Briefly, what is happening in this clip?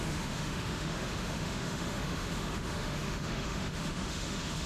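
High-pressure sewer jetter blasting water through a drain pipe: a loud, steady rush of spray over the drone of the jetter's pump.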